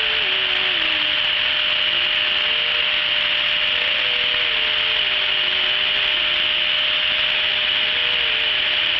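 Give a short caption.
Angle grinder with a flap disc running steadily while sanding a purpleheart wood handle: a continuous, even hiss of abrasion over the motor's steady whine.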